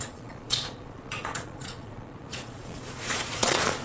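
Close-up eating sounds from snow crab: short crackling snaps of shell and meat being picked apart, then a longer, louder crackling rustle about three seconds in.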